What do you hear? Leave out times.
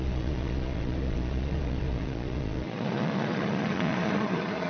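Motorboat engine running over a steady rush of water and wind.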